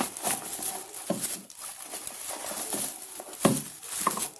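Clear plastic packaging bags crinkling and rustling as the speakers wrapped in them are pulled out of a cardboard box, with irregular light knocks against the cardboard.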